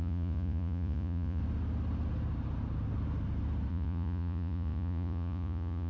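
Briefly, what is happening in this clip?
2021 Harley-Davidson Breakout's Milwaukee-Eight 114 V-twin running under way, a deep steady engine note heard from the rider's seat.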